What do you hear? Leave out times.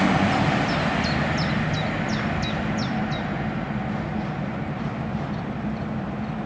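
A train passing along the line.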